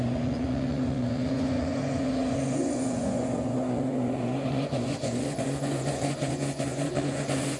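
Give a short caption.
Pulling tractor's engine at full throttle, a steady heavy drone as it hauls the weight sled down the track.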